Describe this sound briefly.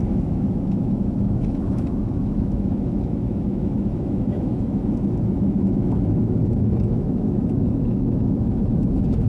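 Car engine and tyre noise heard from inside the cabin while driving, a steady low rumble with a few brief faint knocks.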